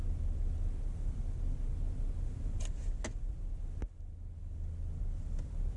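A Jeep's engine idling, heard from inside the cabin as a steady low rumble, with two light clicks about three seconds in and a third a second later.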